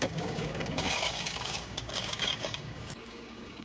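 Coins clinking and jingling as change is counted out by hand, with a few sharp clinks over the first three seconds.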